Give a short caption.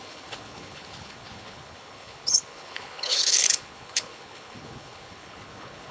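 Lions at a Cape buffalo kill heard from a distance over faint outdoor background.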